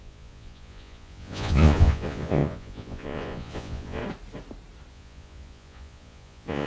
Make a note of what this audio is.
Sound effects > Objects / House appliances
A couple of bedcreak sounds getting into and out of the bed. Could be used as someone is getting into bed or for other purposes, lol. Wanted to give back to this community because of the amount of sounds I used from here.
bed, bedroom, creak, creaking, old, squeak